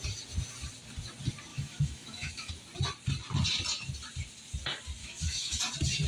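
Soft thumps and pats on a hard plank floor, two or three a second, from a toddler crawling fast and someone walking behind her, with a few sharper clicks.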